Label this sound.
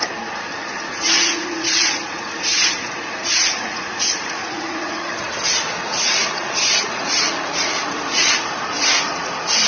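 water pump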